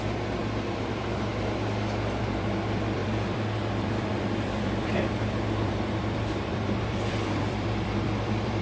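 Steady low electrical hum with even room noise, unchanging throughout, with a couple of faint brief sounds about four and a half and six and a half seconds in.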